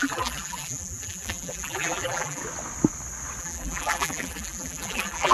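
Water splashing and sloshing as a hooked fallfish thrashes at the surface of a shallow creek and is brought to a landing net. The splashing is loudest near the end.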